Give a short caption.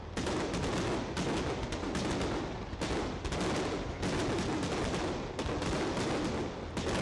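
Fireworks display: a rapid barrage of aerial shells bursting, loud bangs coming in quick succession over a continuous rumble and crackle.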